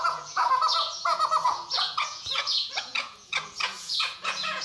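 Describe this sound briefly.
Chakor partridge calling over and over.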